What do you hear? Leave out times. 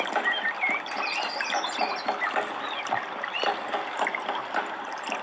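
Trickling water, a busy patter of small splashes.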